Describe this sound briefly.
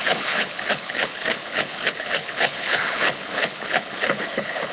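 Small homemade solenoid engine running.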